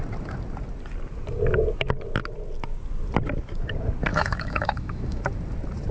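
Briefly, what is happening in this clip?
Sea water rumbling and gurgling around the camera.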